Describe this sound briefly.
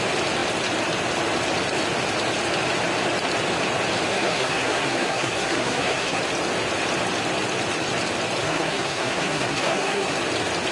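Heavy rain falling in a steady, even rush, with no thunder.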